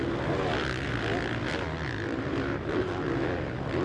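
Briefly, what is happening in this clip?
Motocross bike engines revving hard and easing off in turn, the pitch rising and falling with each throttle change as the bikes race round the track.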